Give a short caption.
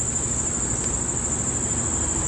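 Outdoor insect chorus: a steady, high, finely pulsing trill.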